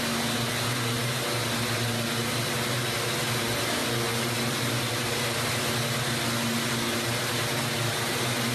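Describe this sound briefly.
DX268 two-for-one (TFO) yarn twisting machines running, many spindles turning at once. The sound is a loud, steady mechanical hum: a low drone with a whirring hiss above it.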